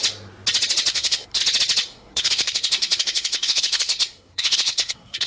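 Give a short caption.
Sparrows chirping loudly in a rapid, nearly unbroken stream of short, high chirps.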